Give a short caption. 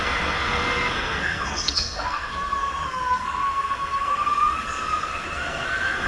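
Onboard sound of a go-kart at speed.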